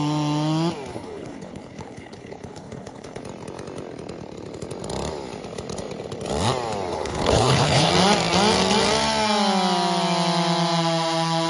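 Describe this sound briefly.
Two-stroke chainsaws cutting through a log at full throttle, the engine note held steady under load.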